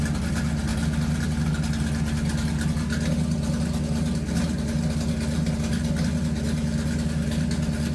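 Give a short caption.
A motor running loudly with a steady low hum.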